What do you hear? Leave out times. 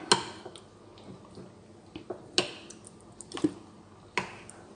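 Metal spoon stirring yogurt with granola and fruit in a bowl: soft squelches and a handful of light clicks of the spoon against the bowl.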